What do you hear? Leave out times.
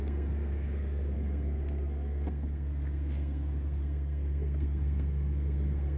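Steady low drone of an idling diesel engine, with a few faint clicks and rubs from a rubber serpentine belt being handled and fed over pulleys.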